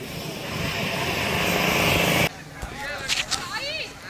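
Road traffic: a motor vehicle's noise swells louder for about two and a half seconds, then cuts off abruptly. Faint voices follow.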